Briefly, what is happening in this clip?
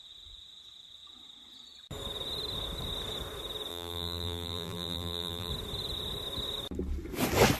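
Insects buzzing steadily at a single high pitch.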